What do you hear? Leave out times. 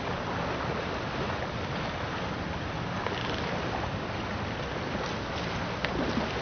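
Wind blowing across the microphone with a steady low rumble and a few stronger gusts, over the wash of river water lapping onto a flooded walkway.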